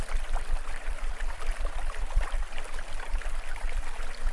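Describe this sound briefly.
Recorded stream water running steadily, with a low hum beneath it that pulses rapidly; the water serves as the masking track of a subliminal affirmation recording.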